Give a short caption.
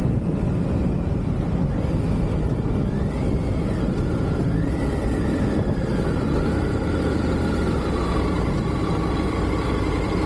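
Triumph Tiger motorcycle engine running on the move.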